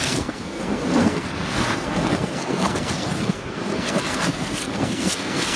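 Leafy branches swishing and rustling as they are swung, mixed with shoes scuffing and stepping on a concrete floor, in irregular bursts.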